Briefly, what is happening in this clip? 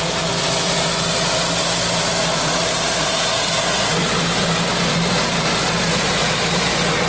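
EcoJet concept car's helicopter-type gas turbine engine running, a steady rushing hiss with a thin high whine over it, as the car drives slowly.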